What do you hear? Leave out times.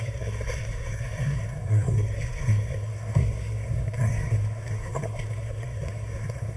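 Fishing boat's engine running with a steady low rumble and a faint steady hum above it, with an occasional bump or knock.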